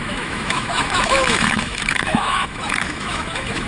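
Oar blades splashing and slapping through choppy water alongside a rowing boat, with two sharp hits about two seconds in.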